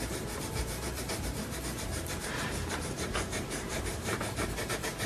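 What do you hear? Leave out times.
Colored pencils shading on paper: a faint, steady scratchy rubbing made of many quick short strokes.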